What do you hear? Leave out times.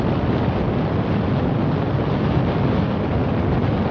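Steady rushing wind buffeting the microphone on a 70cc motorcycle riding at speed.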